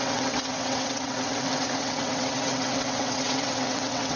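Ribbonfish steaks sizzling in hot oil in a frying pan, a steady hiss over a steady low hum.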